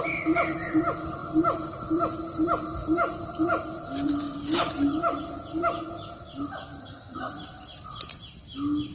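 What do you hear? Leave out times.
Forest ambience.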